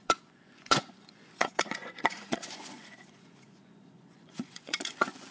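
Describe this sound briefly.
Fixed-blade steel knife, a Schrade SCHF1, driven by repeated sharp blows into hard dead wood, each blow with a short metallic ring.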